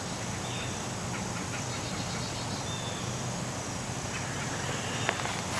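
Outdoor ambience: a steady hiss with faint short high chirps every second or two. A few clicks and rustles come near the end, the loudest just before it stops.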